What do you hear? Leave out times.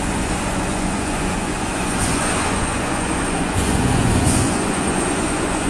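Heavy lorry's diesel engine running at low speed, heard from inside the cab, with the drone rising and falling gently as it moves through traffic.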